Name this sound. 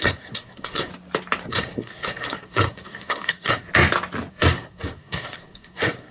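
slime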